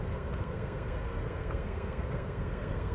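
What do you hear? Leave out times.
Freight train rolling across a trestle bridge: a steady, even rumble of freight cars on the rails, with three brief sharp clicks along the way.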